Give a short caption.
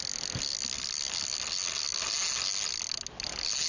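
Spinning reel rattling and clicking under the load of a large hooked pike, as the drag gives line and the reel is worked.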